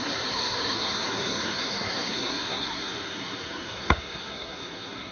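A volleyball struck once by a player's hands or arms about three and a half seconds in, a single sharp smack, over steady outdoor background noise.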